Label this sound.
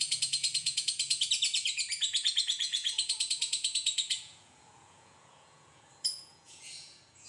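lovebird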